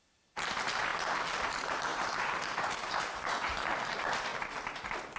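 Audience applauding, starting suddenly almost half a second in and fading toward the end.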